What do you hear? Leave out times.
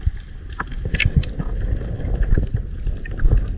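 Underwater sound picked up through an action camera's housing: a low rumble of water moving past, with scattered sharp clicks and dull knocks.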